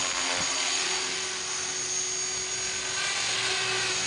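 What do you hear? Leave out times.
Align T-REX 450SE v2 electric RC helicopter in flight: a steady high whine of its electric motor and drive over the hum of the spinning rotor, the pitch and loudness wavering gently as it manoeuvres.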